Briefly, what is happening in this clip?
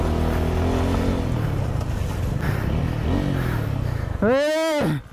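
Motorcycle engine running as the bike is ridden slowly over a rough, wet gravel road.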